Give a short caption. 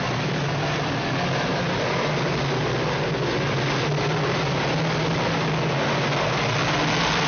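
A pack of big-block dirt modified race cars running at speed, their V8 engines loud and steady.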